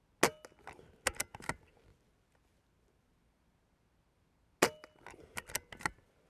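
Two shots from a BSA Ultra SE .22 PCP air rifle, about four seconds apart. Each is a sharp crack followed within a second and a half by a run of lighter clicks and clacks as the bolt is worked to chamber the next pellet.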